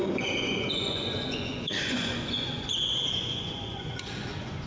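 Sneakers squeaking on the badminton court floor: several short, high squeals overlapping. One sharp racket-on-shuttlecock hit comes about two seconds in.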